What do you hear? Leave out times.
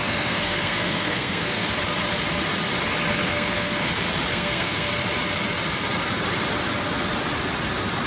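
Water mist rice polisher and the rice mill machinery around it running: a loud, steady hiss of machine noise with a faint steady whine running through it.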